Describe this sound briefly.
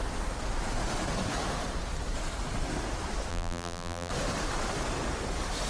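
Sea waves breaking and washing on the beach shore, surging again and again, with wind rumbling on the microphone.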